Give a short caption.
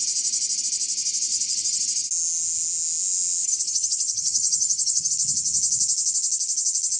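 Cicada singing: a continuous shrill, high-pitched buzz, made by its tymbals, with no breaks.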